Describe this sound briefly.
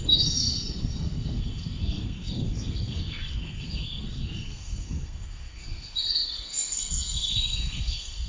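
Several songbirds singing in overlapping phrases of quick chirps and rapid trills.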